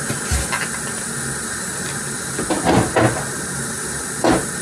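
A few hard knocks and clunks of things being handled, like dye containers or a cupboard: two close together about three seconds in and a louder one about a second later, over the low steady hiss of a steaming dye pot.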